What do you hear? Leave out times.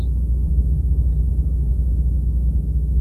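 Steady low background hum.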